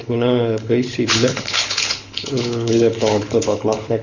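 A person's voice talking, with the crinkle and clicks of a clear plastic wrapper and a notebook being handled and set down around the middle.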